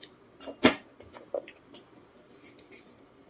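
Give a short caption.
Knife blade scraping and cutting through the skin of a raw jicama as it is peeled by hand: a scattered series of short, sharp scrapes and clicks.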